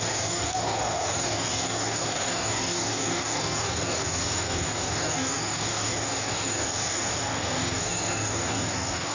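Steady, high-pitched drone of a summer insect chorus (crickets or katydids) with no break, and a single faint click about a second in.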